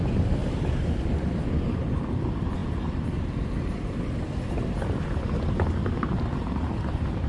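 Wind buffeting the camera's microphone, a steady low rumble, with a few faint ticks about four and a half seconds in.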